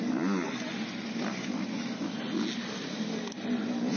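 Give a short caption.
Dirt bike engines running at idle.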